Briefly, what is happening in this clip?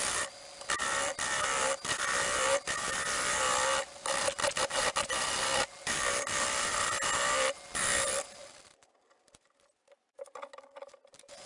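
Bowl gouge cutting a spinning pine and plywood bowl blank on a wood lathe: a continuous rasping, scraping hiss of wood being cut, broken by short gaps as the tool eases off.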